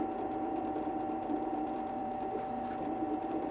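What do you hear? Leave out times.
Drill press motor running with a steady tone while its bit drills a ring of jet holes in a thin aluminum bottle.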